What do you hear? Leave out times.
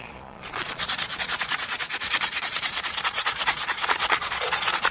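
Sandpaper rubbed by hand in rapid short back-and-forth strokes along the metal body of a diesel fuel injector.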